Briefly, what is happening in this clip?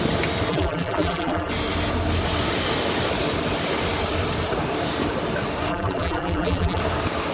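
Sportfishing boat's engine running steadily while trolling, a constant low drone with a steady hum.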